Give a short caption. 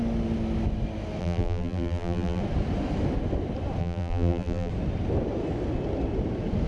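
Bajaj Pulsar 200NS single-cylinder engine accelerating.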